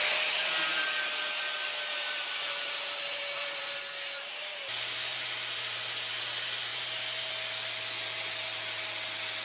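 Angle grinder running at full speed with its spinning disc pressed against the rim of an aluminium wheel on a bearing shaft, friction-driving the wheel up to high speed. A steady whine over a rubbing hiss, which changes character about four and a half seconds in.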